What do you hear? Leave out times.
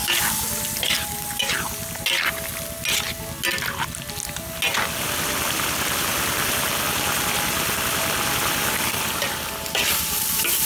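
A metal spatula scraping and knocking against a wok while a thick, simmering potato sauce is stirred.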